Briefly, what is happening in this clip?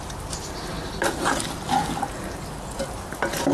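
A wooden spatula stirring chunky stew ingredients in a cast-iron Dutch oven, with irregular knocks and scrapes against the pot.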